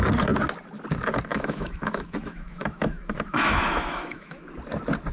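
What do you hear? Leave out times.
Water sloshing around a kayak, with irregular knocks and clunks against the hull.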